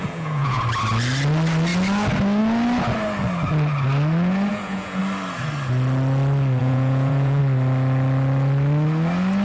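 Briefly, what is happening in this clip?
First-generation Lexus IS saloon's engine revving hard as it spins donuts.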